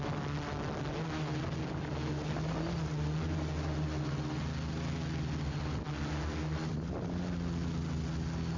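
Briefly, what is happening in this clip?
Multicopter's electric motors and propellers droning steadily, heard close from the on-board camera, their pitch wavering as the flight controller speeds and slows the motors to hold position in Loiter mode against gusts. Wind rushes over the microphone throughout.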